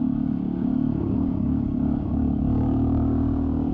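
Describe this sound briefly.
Honda CT125 Hunter Cub's air-cooled single-cylinder engine running steadily while riding a dirt trail. The note rises and dips a little with the throttle.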